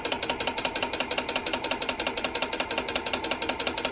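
Hollow rotor of an experimental Bedini-style pulse motor coasting on its shaft bearings, making a fast, even ticking rattle of about a dozen clicks a second. The owner puts the noise down to dry bearings that need more oil.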